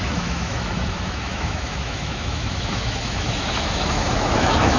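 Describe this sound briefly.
Street traffic: cars driving past on a wet road, their tyres hissing.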